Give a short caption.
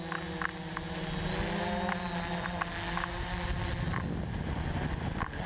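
DJI Flamewheel F550 hexacopter's electric motors and propellers buzzing steadily.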